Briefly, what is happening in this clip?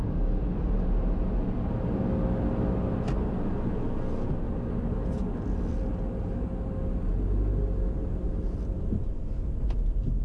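Car wash exit air dryers (blowers) running loud and steady with a faint whine, heard from inside the car.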